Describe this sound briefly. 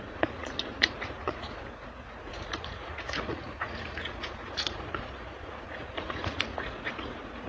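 Close-up mouth sounds of someone eating chicken wings: irregular wet smacks and clicks of chewing and of sucking the meat off the bones.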